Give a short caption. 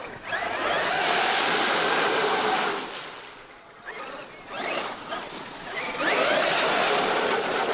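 Traxxas X-Maxx RC monster truck's brushless electric motor whining under throttle in three bursts, each starting with a rising whine. Under it runs a rushing hiss, with quieter dips between the bursts.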